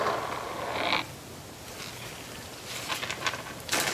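Paint-covered metal ball chain being wiped through a towel: a short, zipper-like rasping rustle over the first second, rising in pitch before it stops, then a few faint clicks near the end.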